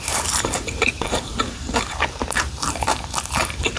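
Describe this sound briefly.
Close-miked chewing of kimchi fried rice wrapped in seasoned laver (gim): a steady run of wet mouth clicks and small crunches of the crisp seaweed.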